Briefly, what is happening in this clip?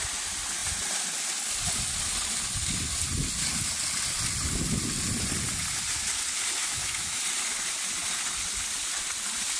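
Small waterfall and its stream: a steady rushing hiss of water falling and splashing into a pool.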